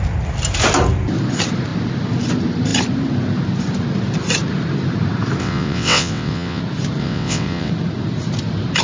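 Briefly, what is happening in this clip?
Shovel digging into loose garden soil, its blade scraping and striking, with shovelfuls of dirt tossed into a wheelbarrow.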